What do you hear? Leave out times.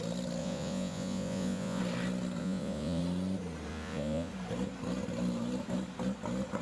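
Off-road 4x4 engines revving hard, their pitch climbing and dropping again and again as the drivers work the throttle through deep water, over a steady rush of splashing river water.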